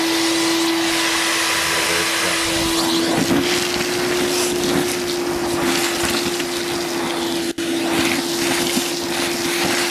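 Shop vac running steadily at one pitch, sucking rock powder and loose shale out of a drilled post hole.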